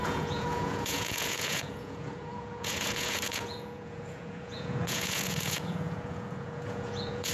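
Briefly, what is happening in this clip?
Stick (arc) welding on thin steel.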